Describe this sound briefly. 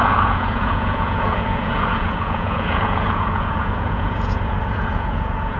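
A BNSF freight train's rear distributed-power locomotives running away into the distance: a steady low rumble with a thin steady whine above it, slowly fading.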